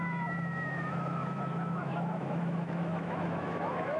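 Water-ride boat splashing down into the pool, a steady rush of water and spray under a low hum, with riders' long high screams in the first two seconds and shorter shouts near the end.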